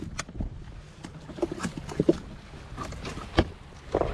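Small waves lapping and slapping against an inflatable boat's tube, under scattered irregular knocks and clicks, with one sharper knock about three seconds in.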